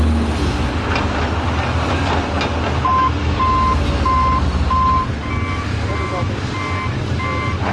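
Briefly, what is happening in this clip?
Tracked excavator's diesel engine running under load, with a few knocks of the machine at work.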